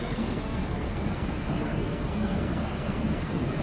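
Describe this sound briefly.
Stack-type flexo printing press running steadily: an even mechanical noise from the turning print rollers and paper web drive.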